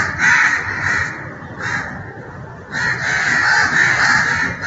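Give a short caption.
Crows cawing over and over, harsh calls in quick runs broken by short pauses.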